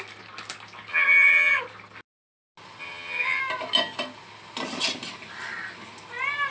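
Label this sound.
cat; frying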